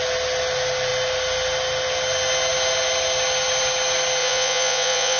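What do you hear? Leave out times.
Spindle motor of a homemade CNC router running at a steady high whine while its bit cuts grooves into plywood. Lower motor tones underneath rise and fall in slow sweeps as the machine moves the bit along curves.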